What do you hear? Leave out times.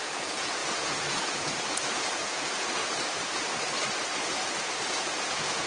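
Heavy rain falling steadily, an even hiss with a few faint drips.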